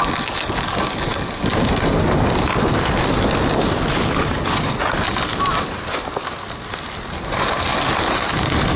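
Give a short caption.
Cross bike rolling along a gravel path: the tyres crunch and crackle over loose stones with many small clicks.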